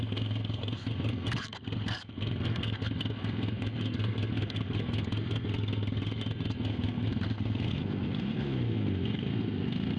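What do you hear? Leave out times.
Honda CA77 Dream 305's air-cooled parallel-twin engine running steadily just after a jump-start, with no odd mechanical noises.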